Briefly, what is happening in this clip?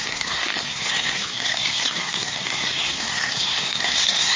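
Water pouring in a thin stream onto cabbage leaves in an earthenware pot, splashing and trickling down between the leaves.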